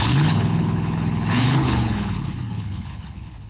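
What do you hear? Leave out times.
Engine of a lifted 1970s Ford F-series pickup idling and revved again and again in short blips, each rising and falling in pitch.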